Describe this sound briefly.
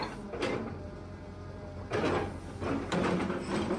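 Caterpillar 315D2 crawler excavator with its diesel engine running steadily while the boom and bucket are worked. Over the engine hum come a dozen or so sharp knocks and clanks.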